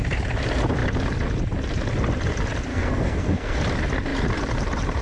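Wind rushing over the camera microphone and mountain bike tyres rumbling on a rough dirt trail at speed, with steady small knocks and rattles from the bike over the bumps.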